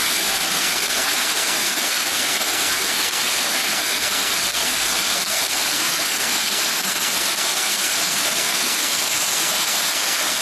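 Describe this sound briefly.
Water jets of a ground-level fountain shooting up from a metal floor grate and splashing back down onto it: a steady rush of falling water.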